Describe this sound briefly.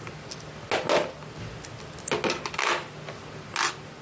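Small diecast-metal and plastic parts of a 1:67 Toyota Hilux model clicking and tapping as they are pried apart, handled and set down on a wooden table: scattered sharp clicks at an irregular pace.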